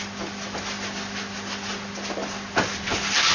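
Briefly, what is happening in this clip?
Objects being handled on a workbench: scattered short rustles, scrapes and clunks, with a few longer swishing rubs, over a steady low hum.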